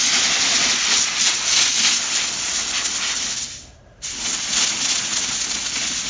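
Air eraser (pen-sized sandblaster) hissing steadily as it blasts abrasive grit onto the solder seams of a stained glass lampshade. The hiss cuts out for about half a second a little past the middle, then resumes. The blast scours the old solder down to bare gray metal so fresh solder will stick.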